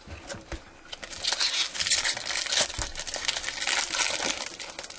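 Foil wrapper of a Topps Chrome trading-card pack being crinkled and torn open by hand, a dense crackling that starts about a second in.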